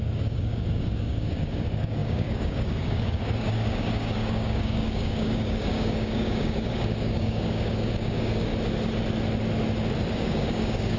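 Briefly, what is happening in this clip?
Single-engine high-wing jump plane's engine and propeller droning steadily, heard from inside the cabin with a steady low hum and a rush of air.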